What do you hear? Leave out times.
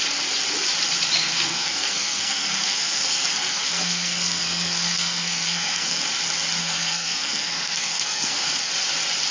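Beef liver strips and sliced onion sizzling steadily in hot oil in a metal frying pan.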